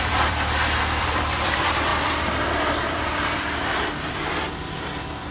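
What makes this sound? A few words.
machine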